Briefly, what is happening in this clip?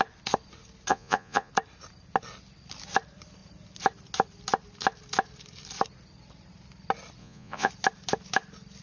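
Cleaver chopping red onions on a thick wooden chopping board.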